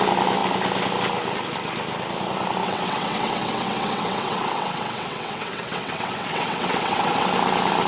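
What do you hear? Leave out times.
Lawn-Boy 5247 push mower's two-stroke engine running under load while cutting grass, growing louder and fainter as the mower moves away and comes back, its note wavering at times. The muffler is clogged with carbon.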